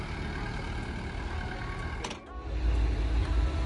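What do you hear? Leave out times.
Vintage Mercedes-Benz cars driving slowly past.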